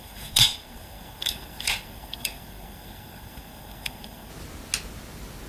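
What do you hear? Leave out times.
Buck Alpha Hunter lockback folding knife having its blade opened and closed by hand, giving a string of sharp metallic clicks and snaps at uneven intervals as the blade locks open and snaps shut.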